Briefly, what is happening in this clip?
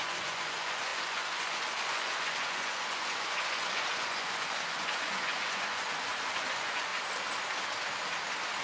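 Several H0-scale model trains running at once on a layout: a steady rolling hum of small electric motors and wheels on the track.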